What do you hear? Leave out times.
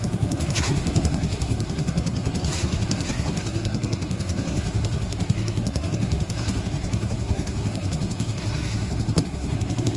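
Engine of an outrigger fishing boat idling, a steady rapid chugging, with a few sharp knocks over it.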